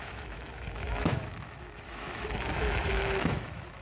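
Aerial firework shells bursting: three sharp booms, one right at the start, one just over a second in and one about three and a half seconds in, with a low rumbling echo between them, picked up by a phone's microphone.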